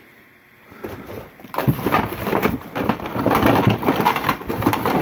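Hands rummaging through a cardboard box packed with assorted items: rustling, crinkling and knocking, starting about two seconds in after a quiet moment.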